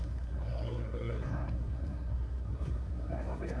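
Steady low rumble inside a double-decker coach, its engine idling, with people talking in the background about a second in and again near the end.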